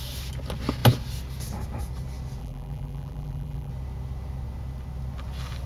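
Steady low hum in the cabin of a Cadillac ELR, with one sharp click about half a second in as the car is shifted into reverse.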